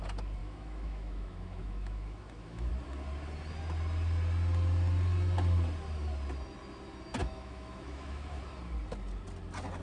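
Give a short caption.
Car engine revved repeatedly by pumping the accelerator pedal, heard from inside the cabin.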